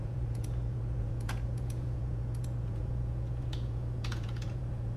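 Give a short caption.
Computer keyboard keystrokes typing a command: scattered single key clicks.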